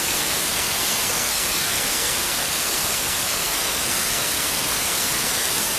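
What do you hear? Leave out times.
Loud, steady static hiss, even from low to high pitches, that cuts in suddenly and cuts off suddenly.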